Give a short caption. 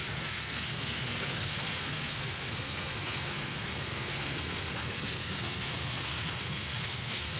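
Loaded coal train's open-top coal cars rolling past: a steady, loud rumble of steel wheels on rail.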